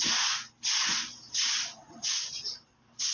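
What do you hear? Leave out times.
A broom sweeping water across wet concrete.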